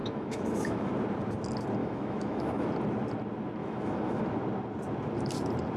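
Steady tyre and road noise with a low engine drone inside the cabin of a 2015 Ford Mustang EcoBoost holding about 59 mph on cruise control.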